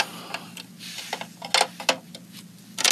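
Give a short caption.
Small plastic toy figures and playset pieces being handled and set down: scattered light clicks and taps.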